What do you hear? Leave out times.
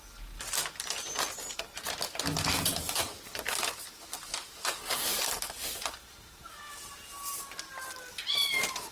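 Domestic cat meowing.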